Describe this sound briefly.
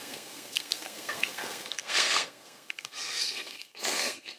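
Ramyeon noodles being slurped from the bowl.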